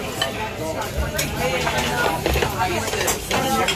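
A few short clinks of dishes and utensils over the background chatter of a busy restaurant.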